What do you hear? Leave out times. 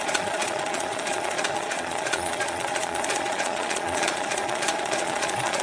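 Hightex 9204ZZ heavy-duty straight-stitch and zigzag sewing machine stitching rope onto netting: a rapid, even needle-and-feed clatter over a steady motor hum.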